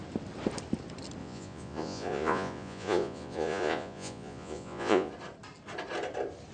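Irregular metal clinks, knocks and scrapes as three-point hitch parts are handled and fitted at the rear of a garden tractor: a few sharp clicks, then a busier run of knocking and scraping from about two seconds in.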